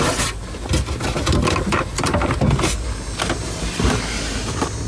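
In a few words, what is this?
plastic trim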